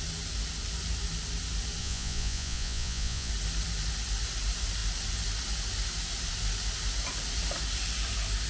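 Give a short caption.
Food frying and sizzling in a hot pan as it is stir-fried, a steady hiss with a few faint ticks from the utensil, over a steady low hum.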